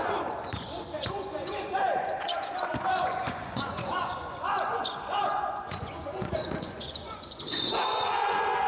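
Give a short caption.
Basketball game sound from the court: a ball bouncing on the hardwood floor in sharp thuds among voices.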